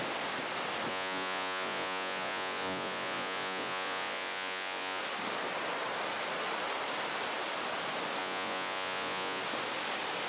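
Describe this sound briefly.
Waterfall and whitewater creek rushing over granite boulders: a loud, steady rush of falling water.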